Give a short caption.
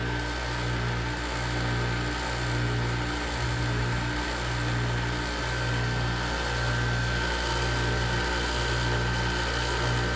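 Electric motor of a peanut-paste grinding machine (colloid-mill emulsifier) running steadily, with a fixed hum and a slow, regular pulsing.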